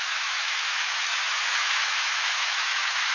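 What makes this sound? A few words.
river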